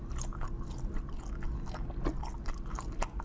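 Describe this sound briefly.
Biting and chewing frozen jelly, with many irregular sharp cracks and crackles as the hard frozen block breaks in the mouth.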